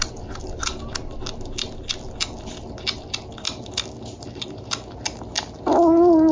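Kitten chewing on a strip of dried pollack: faint, irregular crunching clicks a few times a second. Near the end comes a short wavering cry lasting about a second.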